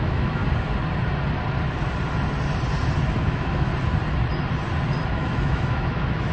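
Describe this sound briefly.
Kintetsu 9020 series electric train heard from the driving cab: a steady low rumble while it stands at the platform.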